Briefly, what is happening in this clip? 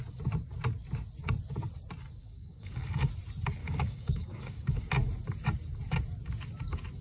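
Hands and a screwdriver taking apart a rusty cassette deck's chassis: irregular clicks, knocks and scrapes of metal heatsinks, screws and circuit boards being handled and pried loose, over low handling rumble.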